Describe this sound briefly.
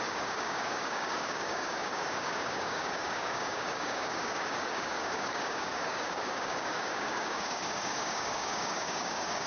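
Steady rush of falling water from a waterfall and its rocky cascades, a continuous noise without breaks.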